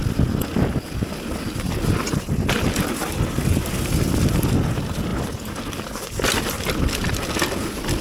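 Wind buffeting the camera microphone and tyres rolling on a dirt trail during a mountain bike descent, a continuous low rumble. A few sharp clicks and rattles from the bike come over bumps, about two seconds in and again about six seconds in.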